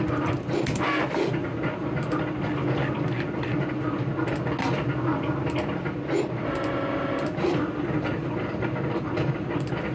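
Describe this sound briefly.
Desktop printer running, its motor whining in passes that come and go over a steady hum, with scattered clicks and taps.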